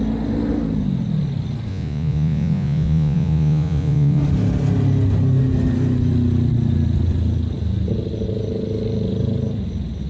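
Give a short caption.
Road traffic on the city streets below.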